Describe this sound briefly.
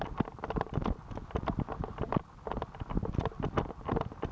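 Running footsteps on a dirt forest trail, a quick uneven run of thuds, mixed with the knocking and rubbing of a handheld camera jolted by the runner's stride.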